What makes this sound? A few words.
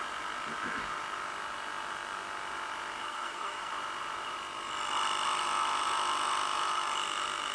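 outboard motor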